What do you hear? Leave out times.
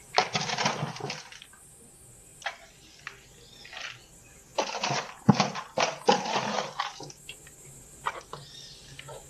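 Potting mix rustling and crunching as it is handled and pressed into a plastic pot around a plant's roots, with a few sharp clicks of the pot. It comes in three spells.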